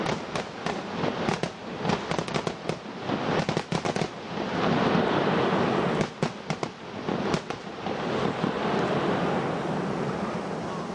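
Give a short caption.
Fireworks going off: a long, rapid, irregular string of sharp bangs and crackles.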